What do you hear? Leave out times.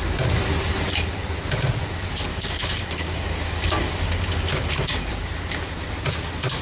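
Pieces of pig trotter dropped one after another into a steel stockpot of liquid.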